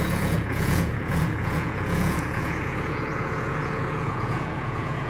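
JCB 3DX backhoe loader's diesel engine running steadily while the backhoe works a pile of soil, with a few short knocks or scrapes in the first couple of seconds.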